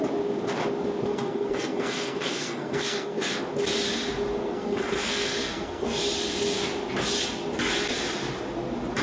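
Soapy water sprayed from a pump sprayer onto window glass, then hands wiping the wet glass: a run of short, irregular hissing and rubbing sounds over a steady hum.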